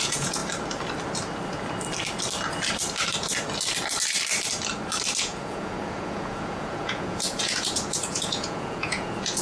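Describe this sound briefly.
Plastic bag of bread flour crinkling and rustling in bursts as it is handled, opened and tipped to pour flour into a bowl.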